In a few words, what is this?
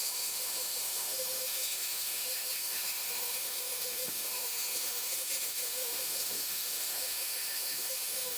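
angle grinder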